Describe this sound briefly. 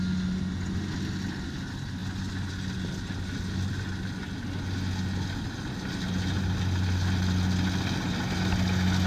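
Tracked rice combine harvester running steadily as it cuts and threshes, its diesel engine a deep steady drone under the clatter of the machinery.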